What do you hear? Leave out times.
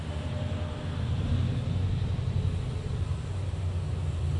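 Two Class 68 diesel locomotives, with Caterpillar V16 engines, working towards the platform.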